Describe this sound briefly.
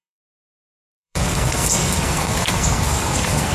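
Rain falling steadily, with scattered sharp drip taps.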